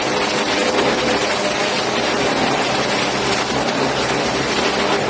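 Pneumatic planishing hammer running continuously, its air-driven die hammering rapidly on a sheet-metal car body panel to smooth out dents; a dense, steady mechanical rattle.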